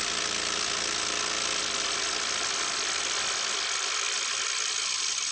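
Hyper Tough 12-volt brushless impact driver hammering without a break under load, tightening a bolt against hydraulic rams: a loud, steady, dense rattling buzz.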